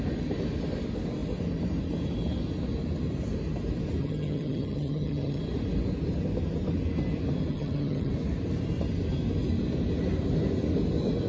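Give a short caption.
Freight train cars rolling past on the rails: a steady low noise of steel wheels on track that grows gradually louder.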